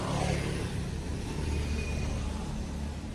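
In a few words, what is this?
vehicle engine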